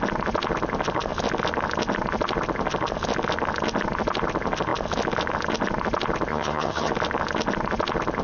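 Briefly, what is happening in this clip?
Water boiling, bubbling steadily and evenly.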